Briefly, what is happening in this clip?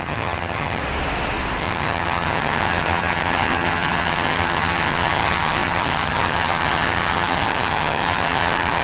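Airbus A320neo jet engines (CFM LEAP-1A turbofans) on a landing.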